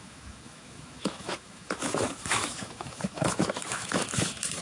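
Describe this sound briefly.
Plastic wrapping and bags crinkling.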